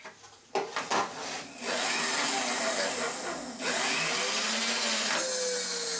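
A few sharp taps of a soft-faced mallet on an aluminum bracket clamped in a milling-machine vise, knocking it into line against a dial indicator. About one and a half seconds in, a steady machine noise starts, with a wavering tone in it, and grows louder about two seconds later.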